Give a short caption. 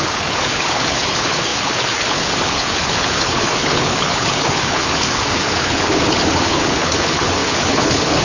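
Heavy rain pouring steadily in a summer thunderstorm.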